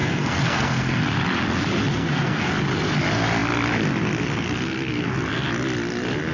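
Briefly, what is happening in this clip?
Several 450-class motocross bikes running on the track together, their engines overlapping and revving up and down through the gears.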